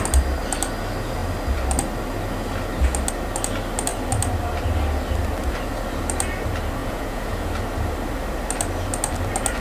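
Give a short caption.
Computer mouse clicking irregularly, often in quick pairs, as Arabic letters are picked out one at a time on an on-screen keyboard. A steady low hum runs underneath.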